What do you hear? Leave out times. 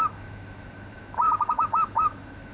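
Zebra dove cooing.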